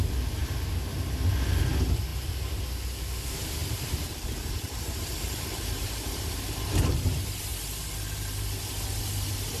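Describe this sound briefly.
Steady low engine and road rumble heard from inside a moving vehicle's cabin.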